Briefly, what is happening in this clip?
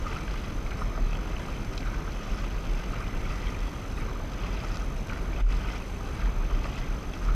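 Dragon boat paddles splashing and pulling through the water, stroke after stroke, over a steady low rumble.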